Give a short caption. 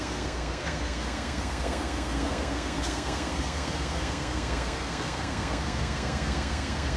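Norfolk Southern diesel locomotive approaching, a steady low rumble that slowly grows louder.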